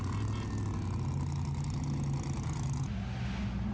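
Off-road race buggy's engine running at a steady pitch, with a rapid crackle over it. About three seconds in, the sound changes abruptly to a smoother, steady engine tone.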